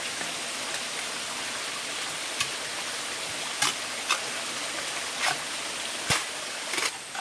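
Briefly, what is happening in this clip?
Irregular sharp knocks and clicks, many of them scattered unevenly, over a steady hiss.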